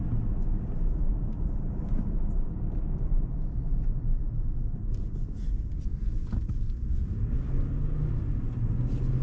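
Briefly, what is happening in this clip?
Supercharged Toyota Land Cruiser V8 running under way, with a steady low rumble of engine and road.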